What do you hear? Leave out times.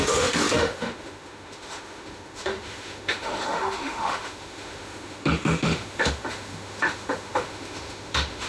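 Pots, lids and a wooden spoon clattering on a hob as a steaming pot of chili is stirred and a lidded frying pan is handled, with a few louder bursts of knocking and scraping.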